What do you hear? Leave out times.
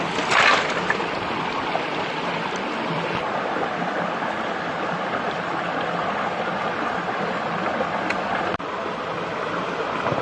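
Shallow stream rushing steadily over rocks.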